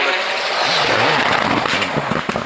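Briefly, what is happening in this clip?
Rally cars passing one after another, engines revving high and falling away as they lift and shift, in three loud passes.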